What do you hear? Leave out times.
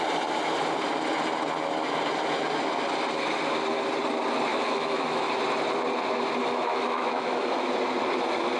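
Sikorsky UH-60A Black Hawk helicopter hovering close overhead, its rotor beating and twin turboshaft engines running, loud and steady, while it dips its slung water bucket into the pond and lifts it out full.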